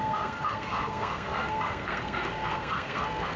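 O scale model steam locomotive's onboard sound system chuffing in a steady rhythm, about three chuffs a second, as the train runs around the layout.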